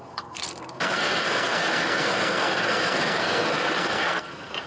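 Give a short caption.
A few sharp clicks from a hand grease gun being pumped into a driveshaft universal joint.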